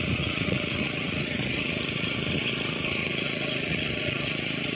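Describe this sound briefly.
Walk-behind power tiller's engine running steadily under load as it churns through a flooded paddy field.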